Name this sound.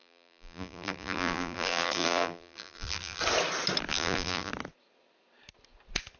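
papers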